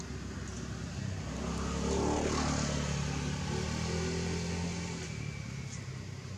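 A motor vehicle drives past, getting louder to a peak about two seconds in and then fading, its engine pitch dropping as it goes by, over a steady low traffic hum.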